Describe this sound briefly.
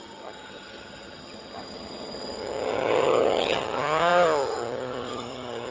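Electric RC flying wing's motor and propeller whining, the pitch rising and falling again and again as the throttle changes and the wing makes close passes.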